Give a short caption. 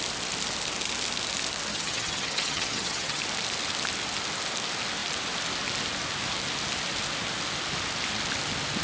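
Steady rain falling on open water and a wet paved quay: a dense, even hiss sprinkled with many fine drop ticks.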